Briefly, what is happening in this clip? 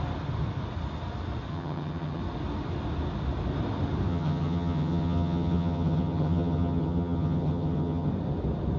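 Automatic tunnel car wash machinery heard from inside the car.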